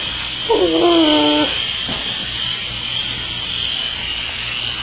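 Toy RC helicopter's small electric motor whining steadily in flight, a high-pitched even tone over light hiss. A short voice sound cuts in about a second in.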